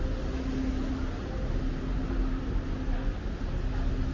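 City street traffic: a steady low rumble of cars driving past, with a faint engine hum over it that comes and goes.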